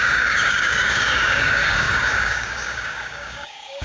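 Natural forest ambience: small birds chirping over a steady hiss that fades away, with a low rumble underneath. All sound drops out briefly near the end.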